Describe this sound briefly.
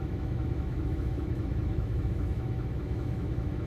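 LiAZ-5292.21 city bus's diesel engine running steadily, a low even hum heard from inside the passenger cabin.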